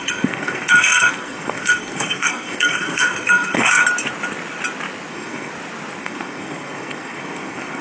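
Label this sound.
cowbell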